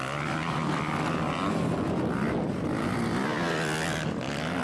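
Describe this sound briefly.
Several motocross bikes' engines revving as they race, their pitches rising and falling and overlapping as riders open and close the throttle through the turns.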